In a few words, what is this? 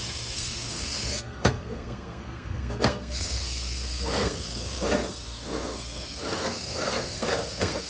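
spray can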